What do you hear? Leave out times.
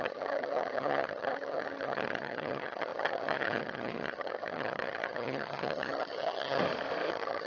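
Plarail toy train's small battery motor and plastic gears running steadily, heard up close from on board, with irregular clacks as the wheels run over the plastic track.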